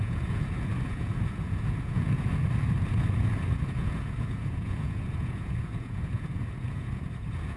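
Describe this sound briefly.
Honda Forza 125 scooter cruising at steady speed: its single-cylinder engine and road noise under a steady rumble of wind on the on-board camera's microphone.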